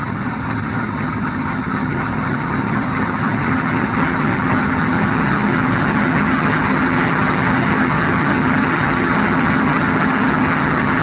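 Industrial ambient drone: a steady, noisy machine-like rumble with a low hum in it, swelling gradually louder.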